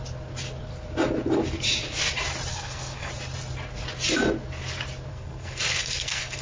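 Silicone pastry brush swishing across a non-stick pan, greasing it, in two spells of brushing strokes, with a few soft knocks, the loudest about four seconds in.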